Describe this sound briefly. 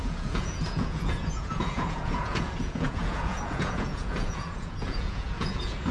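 Freight train wagons rolling past: a steady rumble of steel wheels on rail with rapid clicks and knocks over the rail joints, and brief high wheel squeals now and then.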